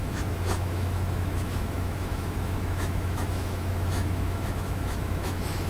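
Graphite pencil scratching on paper in faint, short sketching strokes at an irregular pace, over a low steady hum.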